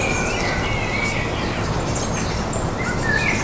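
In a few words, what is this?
songbird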